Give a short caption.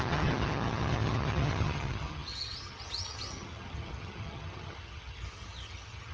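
Mountain stream rushing over rocks.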